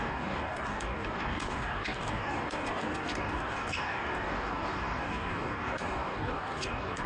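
Pickleball paddles hitting a plastic pickleball in a rally: a handful of sharp pops at irregular gaps of half a second to two seconds, over a steady background hum.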